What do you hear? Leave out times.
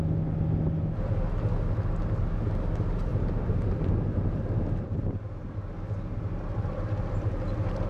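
Steady low drone of a car ferry's engines heard from the open deck, with wind rushing over the microphone.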